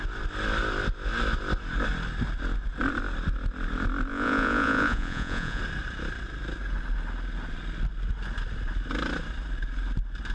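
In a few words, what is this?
dirt bike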